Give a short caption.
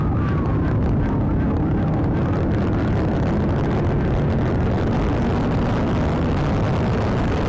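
Police patrol SUV's siren wailing.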